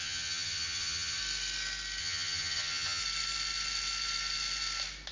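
Cordless electric callus remover (Caresmith Bloom) running freely, its small motor spinning the roller head with a faint, steady whine. Its tone shifts slightly about halfway through, and it switches off about four and a half seconds in.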